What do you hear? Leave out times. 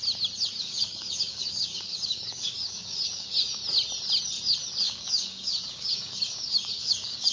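A large flock of one-day-old Golden Misri chicks peeping nonstop, countless short, high, downward-sliding peeps overlapping into one steady chorus.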